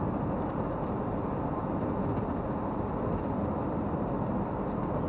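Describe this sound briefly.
Campervan driving at highway speed: steady engine and road noise.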